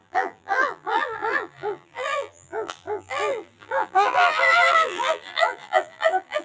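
Wordless human vocal calls in the play-acted primitive style of 'heim, heim': a fast run of short, high yelping calls, about three a second, crowding together into a busier stretch just past the middle.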